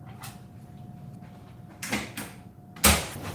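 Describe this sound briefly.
A few soft clicks and knocks of a hotel room door and its latch.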